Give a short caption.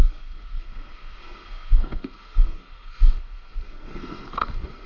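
A stand-up paddleboard's paddle stroking and splashing through shallow water as the board glides in toward the shore.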